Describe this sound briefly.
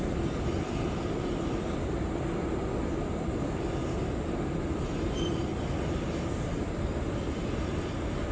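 R179 subway train running at speed, heard on board: a steady loud rumble of wheels on rail with a faint steady whine running through it.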